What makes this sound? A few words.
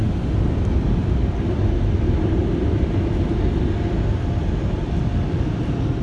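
car wash dryer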